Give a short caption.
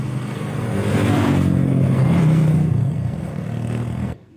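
A motor vehicle passing close by on the road.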